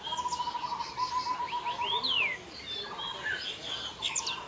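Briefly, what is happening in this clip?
Several birds calling at once: scattered high chirps and whistles, a few of them sliding down in pitch.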